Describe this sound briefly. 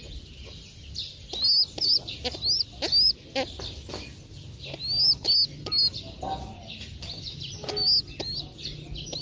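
Birds calling in a yard: many short, high chirps repeated throughout, with scattered sharp clicks and a low rumble underneath.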